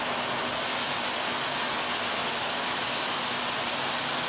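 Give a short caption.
Chicken processing line machinery running steadily: a constant rush of water-like noise with a faint steady hum underneath.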